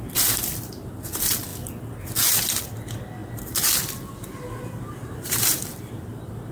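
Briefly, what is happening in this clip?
Dry leaf litter rustling in short, irregular bursts, about seven in all, as a male common blackbird forages, tossing leaves aside with its bill. A faint low hum runs underneath.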